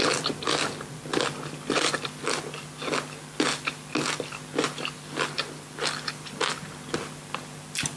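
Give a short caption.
Close-up crunching and chewing of crisp raw sour green mango.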